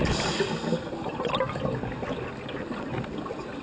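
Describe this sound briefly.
Scuba diver breathing through a regulator underwater.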